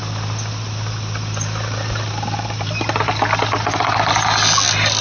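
Water dripping and pattering off the mesh of a lift net as it is raised out of still river water: a quick, irregular run of drips starting about three seconds in and growing louder. Before that there is only a faint steady hum.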